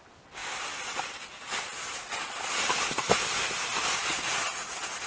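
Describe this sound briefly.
A thin plastic bag rustling and crinkling as a caught fish is put into it.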